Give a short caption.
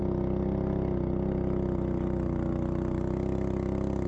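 Quad bike (ATV) engine running under way, its pitch drifting slightly up and down.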